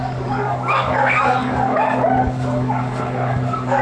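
Dogs barking and yipping, several short barks in clusters about a second apart, over a steady low hum.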